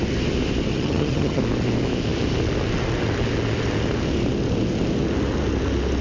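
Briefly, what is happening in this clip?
Biplane's propeller engine running steadily in flight, heard from the open cockpit with heavy wind rush on the microphone.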